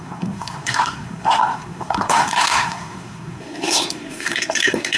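Short scrapes and clicks of hands gripping and twisting the metal lid of a glass jar of pizza sauce, trying to open it, with a sharper knock near the end.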